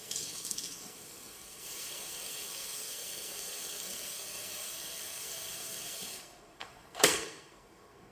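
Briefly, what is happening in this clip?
Kitchen tap water running into the top reservoir of a plastic water filter pitcher.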